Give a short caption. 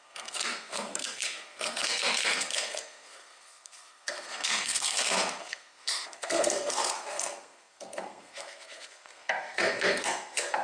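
Steel chisel picking and prying damaged old plywood and loose splinters off the corner of an antique wooden vanity.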